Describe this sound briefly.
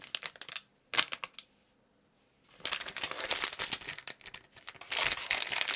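Plastic ice cream bar wrapper crinkled and torn open by hand, in bursts of crinkling with short pauses between them.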